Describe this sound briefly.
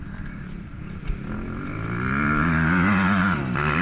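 Sport quad's engine idling.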